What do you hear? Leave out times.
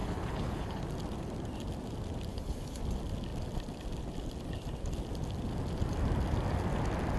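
Wind buffeting the microphone of a camera riding under a high-altitude balloon in flight.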